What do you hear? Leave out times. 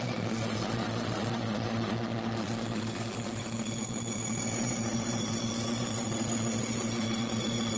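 Band saw running steadily with an even motor hum, its blade cutting through a thin sheet of wood.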